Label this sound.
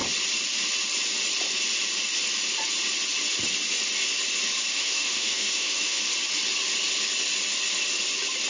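band saw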